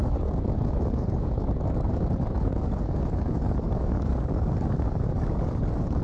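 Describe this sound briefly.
A car accelerating hard from about 40 mph to past 100 mph.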